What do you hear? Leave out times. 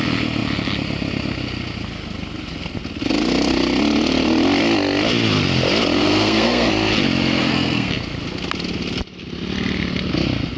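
Dirt bike engine revving hard and falling back again and again as the rider works the throttle through the track.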